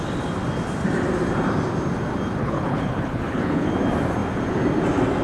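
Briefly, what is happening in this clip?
Highway traffic crossing the Pennybacker Bridge overhead.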